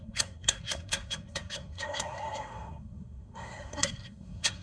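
A run of sharp metallic clicks, about three a second, then a brief squeak and a few more scattered clicks: a metal gap-verification tool being pushed and turned in under a griddle platen, catching on the steel edges.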